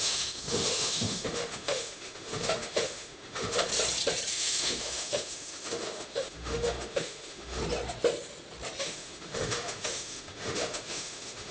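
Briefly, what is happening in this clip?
Continuous, irregular metallic clattering and clinking from corn-snack production machinery, with a few louder rushing stretches.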